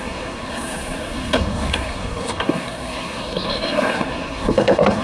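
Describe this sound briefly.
Hand-lever roller pipe bender and copper tubing being worked on a plywood board: metal clicks, clanks and knocks against the wood.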